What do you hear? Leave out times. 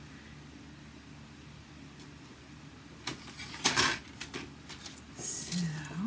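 A plastic paper trimmer being handled and set down on a hard surface.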